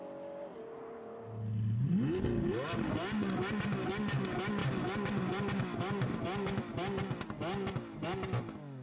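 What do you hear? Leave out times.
Lamborghini Aventador V12 accelerating, its pitch climbing and dropping back at each upshift before it eases off.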